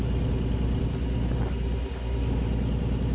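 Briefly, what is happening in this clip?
Boat engine running steadily as the boat moves over open water: a continuous low drone with a hiss of water and wind above it.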